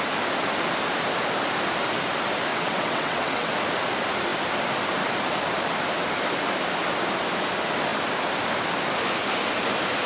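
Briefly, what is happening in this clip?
Tiered rainforest waterfall and the rapids below it, water rushing steadily over rock ledges and stones.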